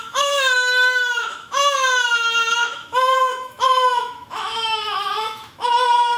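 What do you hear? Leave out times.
Newborn baby crying while being bathed.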